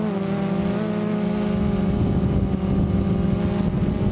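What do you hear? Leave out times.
A DJI Phantom 2 quadcopter's motors and propellers humming as heard from its own onboard camera, the pitch rising and falling as the motor speeds change.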